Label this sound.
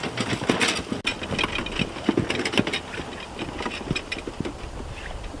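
hand cart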